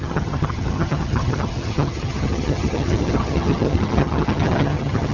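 Storm-swollen creek runoff rushing steadily through a breach in a sand berm, pouring in a foaming cascade over a small drop in the sand.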